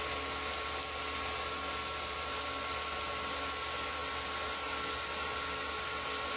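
Tormach PCNC 1100 CNC mill running a roughing pass in 6061 aluminium soft jaws: the spindle at 4000 RPM gives a steady whine under the hiss of flood coolant spraying onto the work. One whine tone drops out near the end.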